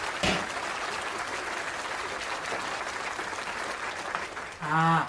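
Applause: a steady wash of clapping, with a sharp knock about half a second in and a short vocal sound near the end.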